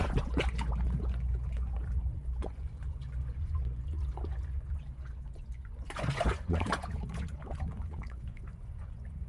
Bari old town - Bari old town suck and draw of waves on seafront rikrak
a greatday exploring Bari on our way back to England by train. After a wonderful seafood lunch we relaxed at the water's edge to the sound of the suck and draw of waves through the rikrak. Recorded to Olympus LS4 with roland binaural mics
Bari, Italy, 11 April, 13:31